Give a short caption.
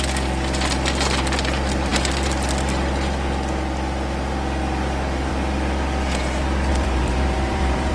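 John Deere 2025R compact tractor's three-cylinder diesel engine running steadily.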